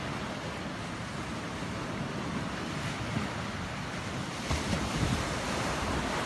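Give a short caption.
Small sea waves washing and breaking on a rocky shore, with steady wind.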